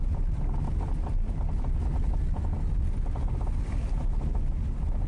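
Car driving over cobblestone paving: tyres and body shaking on the stones, a loud, continuous low rumble with a rapid jitter that starts abruptly as the car comes onto the cobbles.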